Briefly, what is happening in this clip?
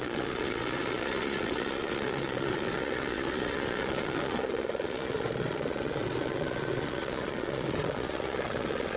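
Helicopter hovering overhead while carrying a load on a long sling line.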